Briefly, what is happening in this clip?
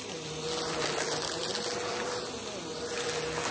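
Vacuum cleaner running with a steady motor hum while its hose tool sucks up a pile of small debris from a shag carpet, the bits crunching and clicking as they go up the hose.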